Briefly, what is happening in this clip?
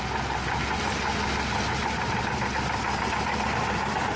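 Shantui crawler bulldozer's diesel engine running steadily with a fast, even clatter as it pushes a pile of gravel.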